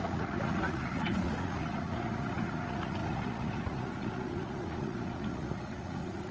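Tractor engine running steadily as it pulls a trailer away, growing gradually quieter, with a short knock about a second in.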